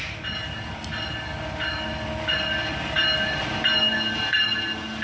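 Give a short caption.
Diesel-electric freight locomotive (Pakistan Railways GEU-40) pulling a loaded coal train past at close range.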